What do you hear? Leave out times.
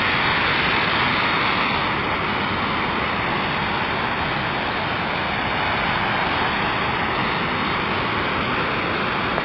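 Steady rain falling on leaves and wet ground, an even hiss with no breaks.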